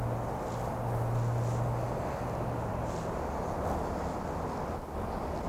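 The 2013 Corvette Grand Sport's LS3 V8, with its Corsa cat-back exhaust, idling steadily, heard from inside the cabin as a low hum and rumble. The hum is strongest for the first three seconds, then eases a little.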